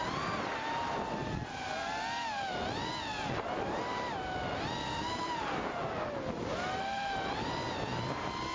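An FPV racing quadcopter's brushless motors (Emax RS2205 2300 kV spinning tri-blade props) whining, the pitch sweeping up and down constantly with the throttle, over wind rushing on the onboard camera's microphone. The whine cuts off near the end.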